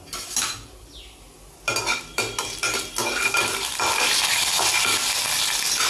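Mustard seeds, cumin, fenugreek and urad dal spluttering in hot oil in a metal kadai: a few pops at first, then from about two seconds in a dense crackling that builds into a steady sizzle as the tempering takes. A metal spatula scrapes and stirs against the pan through it.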